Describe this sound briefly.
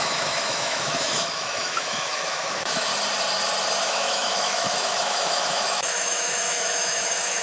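Band saw running and cutting hardwood boards, a steady hiss of the blade through the wood over the machine's low hum.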